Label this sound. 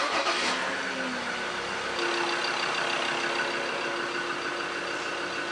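diesel engine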